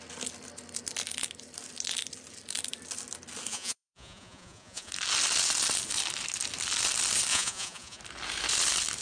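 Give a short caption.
Hands working slime and soap at close range: a quick series of sticky pops and crackles as clear slime is pressed.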